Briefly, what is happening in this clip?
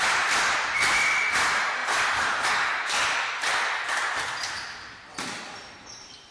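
Volleyball rally in a gym hall.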